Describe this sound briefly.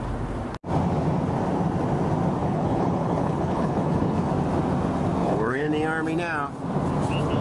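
Steady road and engine noise heard inside a cargo van's cabin at freeway speed.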